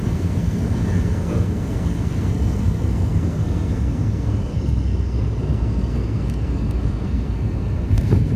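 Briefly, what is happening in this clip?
Jet airliner cabin noise through landing: a steady low rumble of engines and airflow.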